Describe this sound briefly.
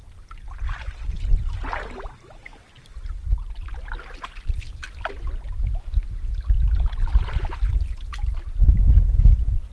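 Canoe paddling.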